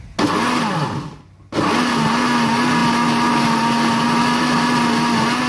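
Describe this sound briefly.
Electric countertop blender chopping a jar of leaves and water.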